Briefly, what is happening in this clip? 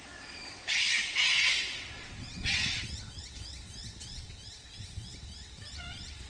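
Sulphur-crested cockatoos screeching.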